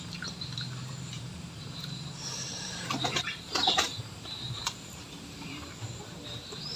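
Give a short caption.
Close-miked mukbang eating sounds: chewing, lip smacks and scattered sharp clicks while eating smashed fried pigeon and rice by hand. Short bird chirps come now and then in the background.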